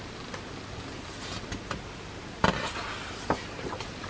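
Thick photobook pages being turned by hand: faint paper ticks early on, then a short papery swish a bit over halfway through and a lighter one about a second later.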